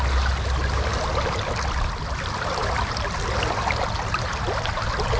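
Shallow river current rushing and babbling, a steady wash of small splashes with a low, even rumble underneath.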